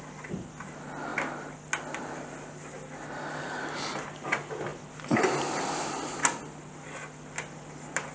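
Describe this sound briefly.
Handling noise from working on a Cooler Master PC case.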